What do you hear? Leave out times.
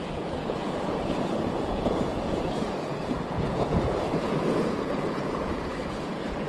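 Sea waves washing over shoreline rocks, a steady surf noise, with wind buffeting the microphone.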